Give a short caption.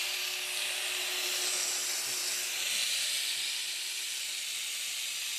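Angle grinder with a cutting disc cutting through the sheet metal of a tractor's mudguard.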